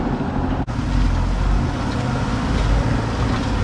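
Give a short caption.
Off-road vehicle running slowly over a rocky dirt trail: a steady low engine rumble with scattered light knocks.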